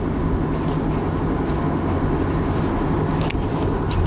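Steady road and engine noise heard inside a moving car's cabin, a low even rumble and hum. A single sharp click comes near the end.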